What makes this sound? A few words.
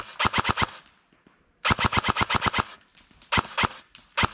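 airsoft gun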